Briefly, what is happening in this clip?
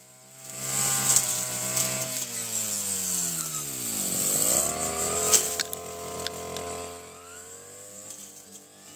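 Brush cutter engine running as its cutting head clears grass and weeds.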